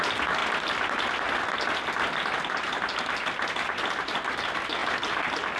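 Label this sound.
applause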